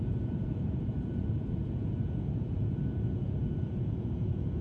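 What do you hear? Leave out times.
Airliner cabin noise heard from a window seat in flight: the steady low rumble and rush of the engines and airflow, with faint steady whining tones.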